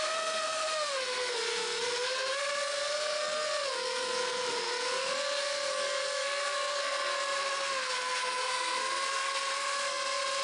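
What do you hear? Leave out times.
FPV quadcopter's brushless motors and propellers whining, heard from its own on-board camera, the pitch rising and falling with the throttle as it flies.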